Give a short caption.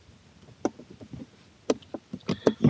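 Irregular clicks and knocks of a water hose nozzle and plastic filler fittings being handled and pushed into a motorhome's water filler.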